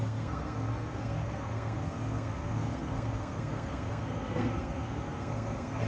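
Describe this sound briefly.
Passenger train coach of the Darjeeling Mail heard from an open door as the train pulls slowly out of a station: steady running noise over a constant low drone, with a few faint ticks.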